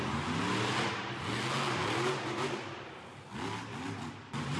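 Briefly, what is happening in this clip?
Monster truck engines revving hard in repeated surges, the pitch climbing and falling with each stab of the throttle.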